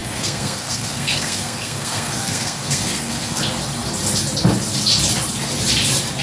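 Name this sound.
shower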